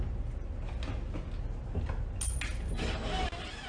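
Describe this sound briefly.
12-volt cordless impact driver driving a screw through the ceiling drywall into a wooden furring strip.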